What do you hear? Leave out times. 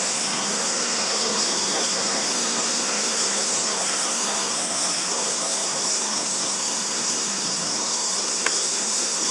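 Steady outdoor hiss of insects droning without a break.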